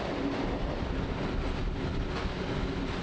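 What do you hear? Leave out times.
A freight train of bogie hopper wagons behind a DB Class 151 electric locomotive passes close at speed: a loud, steady rumble of wheels on rail with clickety-clack over the rail joints and faint high wheel squeals now and then.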